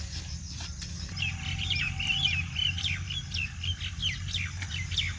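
A bird chirping a quick run of short notes, starting about a second in, over a steady low rumble.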